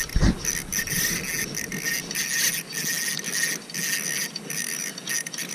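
Small spinning reel cranked steadily to reel in a hooked walleye, a fluttering mechanical whir, with jacket sleeve rustling against the microphone.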